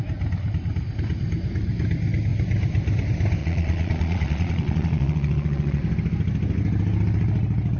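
A vehicle engine idling close by: a steady, loud low rumble with a fine, even pulse, growing slightly stronger about halfway through.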